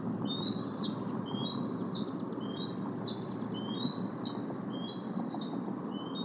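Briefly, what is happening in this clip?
Juvenile bald eagles' high, whistled food-begging calls.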